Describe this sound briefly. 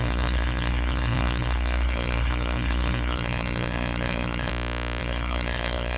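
Steady electrical hum with many evenly spaced overtones, holding unchanged throughout.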